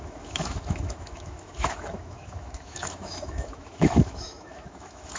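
Liquid sloshing inside a see-through plastic film-developing daylight tank as it is inverted back and forth for agitation, with irregular soft knocks from handling, the loudest pair about four seconds in.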